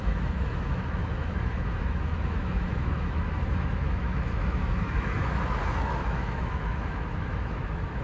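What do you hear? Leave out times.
Road noise inside a moving car at highway speed: a steady low rumble of tyres and engine that swells a little a few times.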